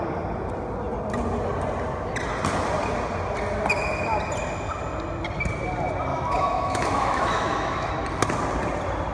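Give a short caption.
Badminton rackets striking a shuttlecock during a doubles rally: sharp hits at irregular intervals, echoing in a large hall.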